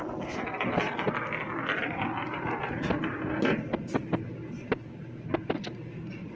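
Glass marble rolling across old hardwood floorboards: a steady low rumble with a scattering of sharp clicks, the loudest a little past the middle.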